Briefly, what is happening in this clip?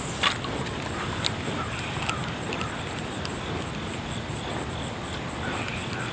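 Insects chirping in a faint, steady, high pulsing trill.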